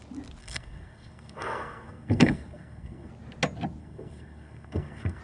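Sharp knocks and clicks of fishing gear being handled in a boat as a fighting belt is fitted and the rod settled into it, with a short hiss about one and a half seconds in.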